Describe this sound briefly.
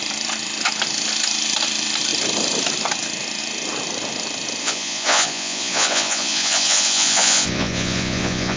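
Hydraulic rescue-tool power unit running steadily while a Holmatro hydraulic tool works a car door, with scattered sharp cracks and snaps of metal and plastic as it bites.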